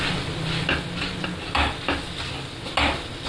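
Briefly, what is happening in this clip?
Wooden spatula stirring flour into jaggery syrup in a stainless steel pan, scraping and knocking against the metal, with a few sharp knocks.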